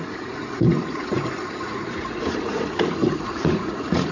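A few light, sharp taps and clicks from hands handling test gear on a workbench, the loudest about a second in, over a steady faint hiss.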